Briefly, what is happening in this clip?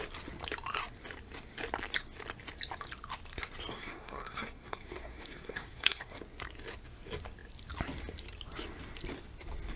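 Close-miked chewing and crunching of chocolate-covered potato chips, with irregular sharp crunches throughout.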